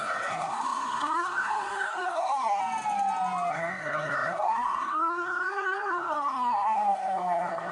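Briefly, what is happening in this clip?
Several rescue-vehicle sirens wailing at once, out of step with each other.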